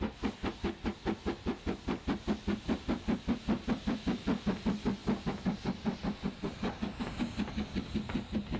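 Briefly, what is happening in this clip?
Steam locomotive pulling away with a train of coaches.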